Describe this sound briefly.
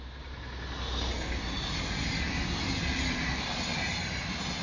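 A DR1AM diesel multiple unit, two sets coupled, approaches and passes through at speed without stopping.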